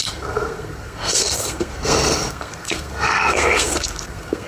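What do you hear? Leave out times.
Close-miked chewing of chewy spider conch meat: irregular wet mouth clicks and smacks, with a few longer, louder stretches.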